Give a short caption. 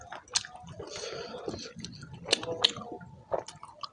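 Close-up chewing of a mouthful of rice and spicy shrimp, with many sharp, wet mouth clicks and smacks.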